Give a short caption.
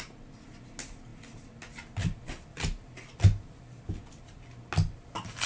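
Trading cards being flipped through by hand.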